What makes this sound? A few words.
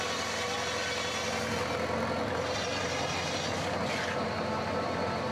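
shingle mill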